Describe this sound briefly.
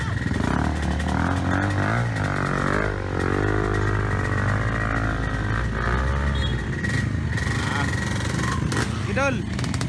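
Dirt bike engines running at low revs with people talking over them.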